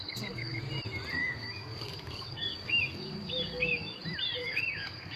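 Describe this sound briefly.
Birds chirping over a steady, high-pitched insect-like tone, with a few sharp knocks from kitchen work.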